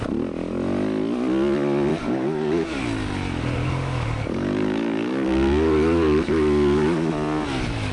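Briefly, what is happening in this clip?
Dirt bike engine ridden hard around a motocross track.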